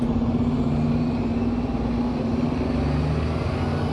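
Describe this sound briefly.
Diesel engine of a 2008 New Flyer city bus running under way, heard from inside the passenger cabin.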